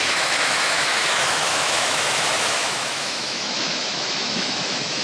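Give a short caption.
Steady rushing roar of a waterfall plunging into its pool.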